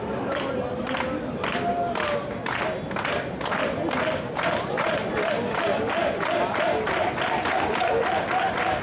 De Weteringschans, Amsterdam, Nederland - Spanish soccer fans (WC2010)
Spanish soccer fans watching the game (in café’s around the square) between Spain and Paraguay in the 2010 World Cup. This recording was made around the 58th minute were there several penalties in a row.
Zoom H2 internal mics.
Amsterdam, Netherlands, 3 July, 19:27